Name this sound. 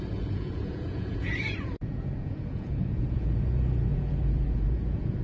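cat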